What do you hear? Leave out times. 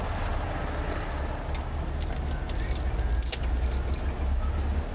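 Steel rigging chains clinking and rattling in irregular clinks as they are handled in a tow truck's side compartment, over a steady low engine rumble.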